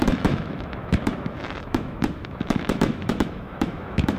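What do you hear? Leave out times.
Fireworks going off in rapid succession: a dense run of sharp bangs and crackles from launches and bursting stars.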